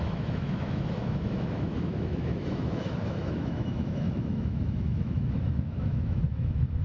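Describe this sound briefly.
Boeing 737-400's CFM56 jet engines at takeoff thrust on the takeoff roll.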